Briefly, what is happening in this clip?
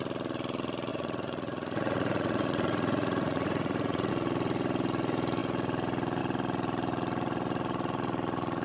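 Walk-behind hand tractor's engine running steadily as it tills a muddy rice paddy.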